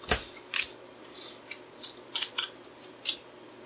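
1995 Topps football trading cards being peeled apart and slid off the stack, a handful of short crisp snaps of card stock, the first the loudest. The cards are a little stuck together.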